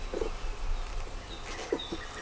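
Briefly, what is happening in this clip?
Honeybees buzzing over an open hive, a dense steady hum, the bees becoming agitated.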